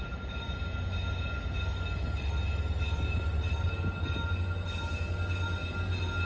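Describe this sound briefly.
A VIA Rail EMD F40PH-2 diesel locomotive pulling its train out of a station under power, with a deep engine rumble and a faint high whine that rises slowly.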